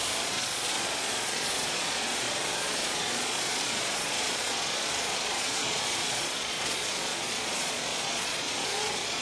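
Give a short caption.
Heavy rain pouring down steadily: a dense, even hiss that does not let up.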